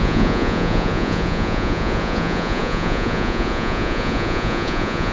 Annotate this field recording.
Traveling by train, Standing beside the railway track, Traffic Sound, Sony PCM D50+ Soundman OKM II